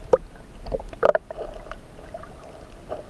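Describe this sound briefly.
Water sloshing around an action camera as it dips below the surface and films underwater, with scattered knocks and clicks.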